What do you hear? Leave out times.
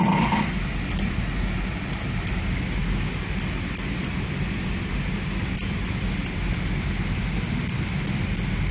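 Sparse, irregular small sharp clicks from a computer mouse over a steady low hum.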